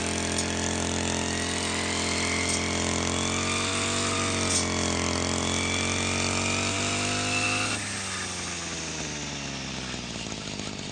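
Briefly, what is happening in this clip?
STIHL petrol brush cutter running at cutting speed, its tipped saw blade mowing grass, the engine pitch wavering with the throttle and a few sharp ticks along the way.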